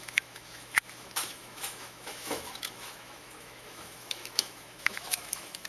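Irregular sharp clicks and taps, about a dozen, over a steady low hum.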